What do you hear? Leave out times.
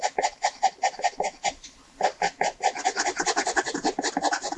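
Ballpoint pen scratching on paper in rapid, even back-and-forth hatching strokes.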